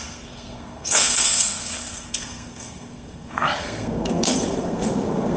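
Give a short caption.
Rod-and-reel handling during a cast and retrieve.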